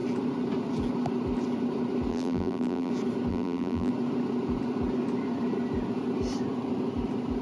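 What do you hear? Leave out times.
A steady mechanical hum from an unseen motor or engine running nearby, holding one pitch throughout, with scattered soft low thumps and a few light clicks of handling.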